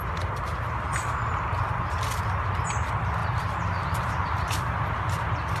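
Footsteps on fallen leaves along a woodland path, about two steps a second, over a steady low rumble and hiss.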